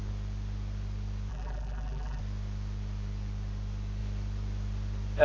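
Steady low electrical mains hum in the recording, with no audible keystrokes. A short vocal sound is heard near the end.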